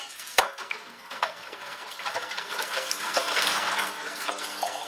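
Warm tap water running into and over a glass jar as it is rinsed in a stainless steel sink, with a sharp clink of glass about half a second in and a few lighter knocks.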